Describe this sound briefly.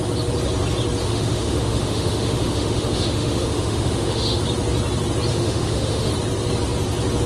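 Steady low hum with a faint constant tone.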